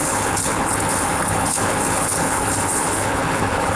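A wooden spatula stirs whole cumin, fenugreek, coriander and fennel seeds as they dry-roast in a nonstick pan. The seeds make a light scraping rattle with scattered small ticks over a steady low hiss.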